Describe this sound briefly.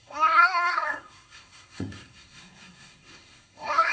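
Domestic cat meowing repeatedly while being lathered in a bath.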